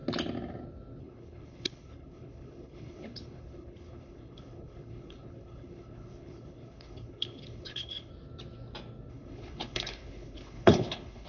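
Small metal parts clinking and knocking on a workbench as a metal hinge bracket is handled and fitted onto a bending block. There is a knock just after the start, scattered light clicks, and the loudest knock near the end.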